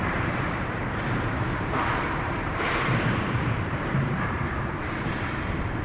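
Ice rink ambience during a hockey game: a steady wash of noise, with skate blades scraping the ice in a few short hisses, around one and a half and two and a half seconds in and again near the end.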